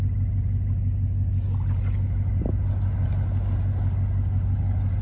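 Boat's outboard motor running steadily at low throttle, driving the boat up onto its trailer, with a single light knock about halfway through.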